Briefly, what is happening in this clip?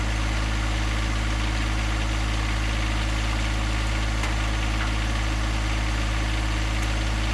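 Compact diesel tractor engine idling steadily, a constant low drone that does not change.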